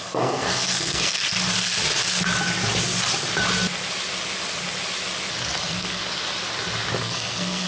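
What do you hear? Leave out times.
Onion-tomato masala sizzling in a cast-iron kadai as spice powder is stirred through it with a wooden spoon.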